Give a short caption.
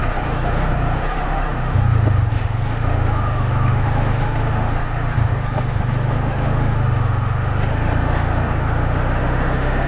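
Motorcycle engine running steadily while riding over a rough, stony track, with scattered short knocks from stones under the wheels.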